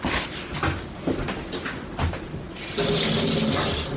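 A few light knocks, then water running loudly for about a second near the end.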